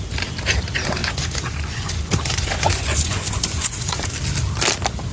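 A dog panting close by, with scattered short clicks and knocks over a steady low hum; the sharpest knock comes about four and a half seconds in.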